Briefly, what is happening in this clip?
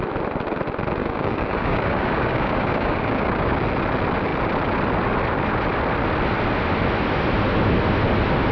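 Engine and propeller of a radio-controlled Top Flite P-51 Mustang model, heard from a camera riding on the plane.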